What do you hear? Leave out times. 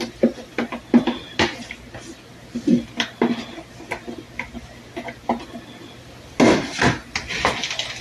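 Macaroni and cheese being scraped and tipped from a plastic Tupperware microwave pasta maker into a plastic mixing bowl, with scattered light knocks and clatters of utensil and plastic.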